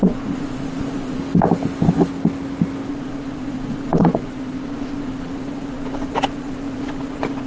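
Hands handling small toys and blind-box packaging on a table: a few sharp clicks and knocks, loudest in two short clusters about one and a half and four seconds in, over a steady low hum.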